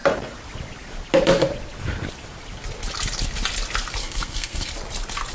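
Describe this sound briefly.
Thick blended chile sauce poured through a plastic mesh strainer into a pot of broth, dribbling and splashing into the liquid.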